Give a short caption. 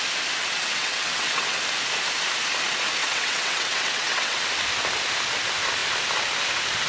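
Small waterfall pouring steadily off a rock overhang and splashing into a shallow pool, a constant rushing hiss.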